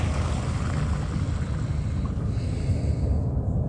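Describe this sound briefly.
Steady low rumble of outdoor background noise.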